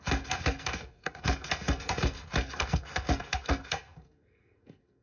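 Pampered Chef Rapid-Prep Mandoline's plunger pushed down again and again, cutting small potatoes into fries: a quick, uneven run of sharp clacks that stops about four seconds in.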